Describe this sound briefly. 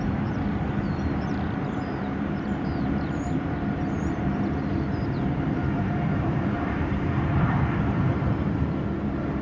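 Boeing 777's jet engines running.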